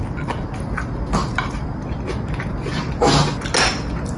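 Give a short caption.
Tableware clinking and knocking at a meal: a few sharp clinks.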